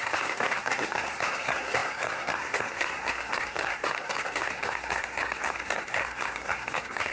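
Crowd applauding, many hands clapping irregularly, thinning out toward the end.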